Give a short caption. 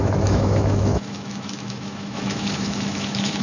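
Breadcrumb-coated prawns sizzling as they fry in hot oil in a pan, with a metal spoon stirring and turning them.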